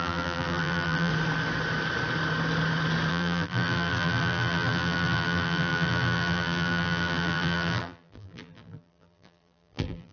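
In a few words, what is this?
food processor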